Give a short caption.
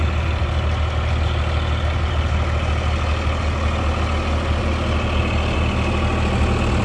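Tractor engine running steadily, driving a Shaktiman Grimme potato harvester, with the harvester's mechanical clatter over the engine drone.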